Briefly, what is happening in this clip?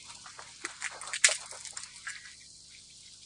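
Light clinks and taps of spoons and dishes during cooking.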